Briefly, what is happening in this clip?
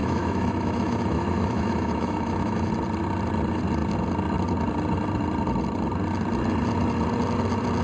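Radio-controlled model boat motor running steadily.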